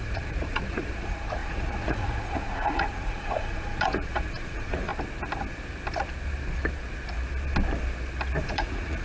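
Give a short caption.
Master cylinder being bench-bled: irregular small clicks and liquid ticks as the plunger is pushed and brake fluid with air bubbles runs back through the bleed line into the reservoir, over a steady low rumble.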